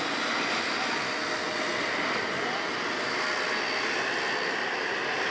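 Boeing 747-400 freighter's four jet engines during landing, a steady rushing noise that holds an even level as the jet flares and touches down.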